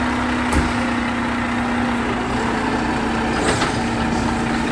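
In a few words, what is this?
garbage truck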